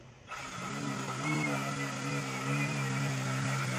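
Cordless string trimmer starting up about half a second in and then running with a steady hum while it cuts along the lawn edge.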